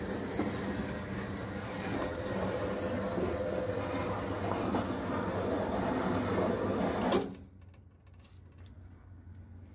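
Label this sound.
shutter motor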